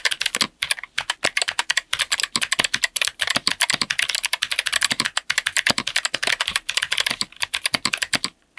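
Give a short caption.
Fast typing on a keyboard with Chosfox x Kailh Arctic Fox clicky switches and MT3 keycaps, on an FR4 plate in an aluminum case: a dense patter of sharp clicks.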